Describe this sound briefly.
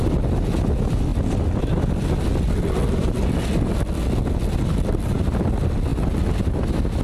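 Steady rush of wind over the microphone of a camera mounted on a track bike moving at race speed, mixed with the hum of tyres on the wooden velodrome boards.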